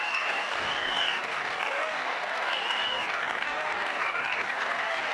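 Steady applause from a large golf gallery, with a few faint voices in the crowd.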